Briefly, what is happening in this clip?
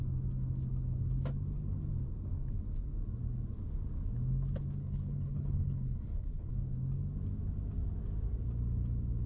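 Car driving on a city road, heard from inside: a steady low engine and road rumble.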